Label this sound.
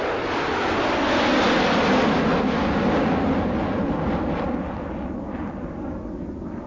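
rushing noise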